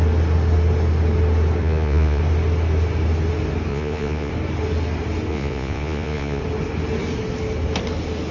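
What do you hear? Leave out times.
Steady low rumble with a constant hum over it, the urban background drone of traffic and building machinery.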